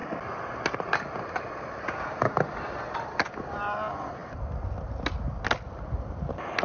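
Skateboard wheels rolling on smooth concrete, with several sharp clacks of the board's tail popping and the board landing. A deeper rumble comes in for about two seconds past the middle.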